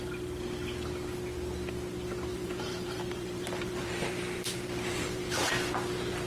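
Steady low hum, with a few sharp clicks and short rustling bumps in the second half as the camera is handled and someone moves up close to it.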